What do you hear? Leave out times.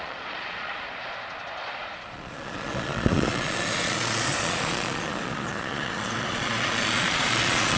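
Airbus A320-200 jet engines roaring as the airliner rolls out along the runway after landing.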